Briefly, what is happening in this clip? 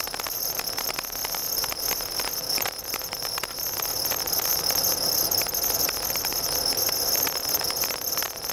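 A car driving on a snow-covered road, heard from inside the car: steady running noise with a constant high whine and fine crackling, likely from the tyres on the snow.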